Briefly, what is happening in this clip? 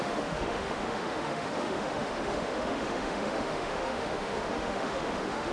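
Small rocky trout stream running over stones in shallow riffles, a steady rushing of water.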